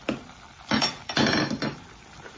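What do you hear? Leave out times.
Spices and utensils being handled over a pot of chitterlings: scattered light clicks over a faint steady hiss.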